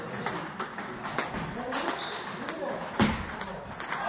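Table tennis balls clicking repeatedly against bats and tables, hit after hit at several tables in a large club hall. A heavier thump about three seconds in.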